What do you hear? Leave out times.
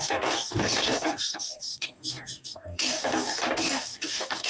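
Steel spatula scraping and clattering against a stainless-steel kadhai in irregular strokes, stirring vermicelli being dry-roasted without ghee.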